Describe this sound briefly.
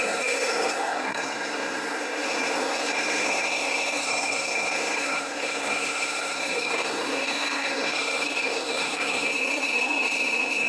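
Vertical bandsaw running and cutting a wooden frame along a curve: a steady motor-and-blade whine with the hiss of the blade in the wood, its pitch shifting a few times as the cut loads the blade.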